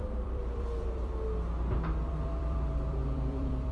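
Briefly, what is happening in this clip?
Tobu 9050-series electric train standing at a platform.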